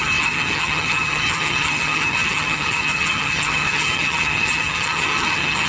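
CS-A automatic barbed wire making machine running with its twisting reel spinning at speed: steady machine noise with a constant high whine.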